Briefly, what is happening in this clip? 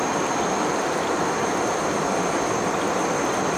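Steady rush of flowing river water, with a continuous high-pitched insect drone over it.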